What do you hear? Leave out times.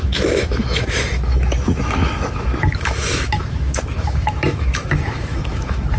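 Close-up eating sounds of a man working through a bowl of fresh red chili and rice-noodle soup: chewing and slurping, with chopsticks and a metal spoon clicking and scraping against the ceramic bowl.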